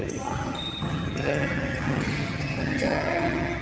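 Gym ambience: basketballs bouncing and indistinct voices echoing in a large hall.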